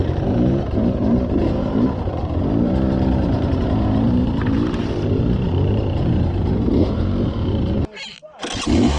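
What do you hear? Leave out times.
Beta enduro motorcycle engine revving up and down repeatedly under load on a steep rocky climb.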